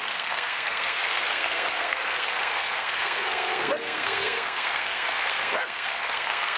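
Studio audience applauding steadily after a punchline.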